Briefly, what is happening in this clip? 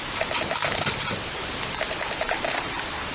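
A lop-eared rabbit chewing an apple: quick, soft crunching throughout.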